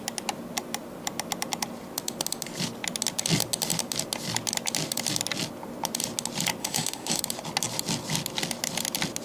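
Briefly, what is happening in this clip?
AJAZZ AJ139 Pro gaming mouse buttons being clicked over and over in quick runs of sharp clicks, with short pauses between runs.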